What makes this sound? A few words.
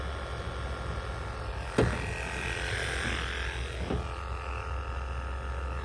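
hair clippers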